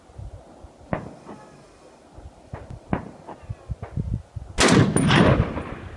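A GA Precision GAP 10 .308 rifle fires a single shot about four and a half seconds in: a loud sharp report that dies away over about a second. A couple of fainter sharp clicks come before it.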